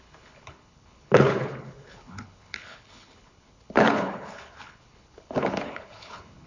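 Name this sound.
thunk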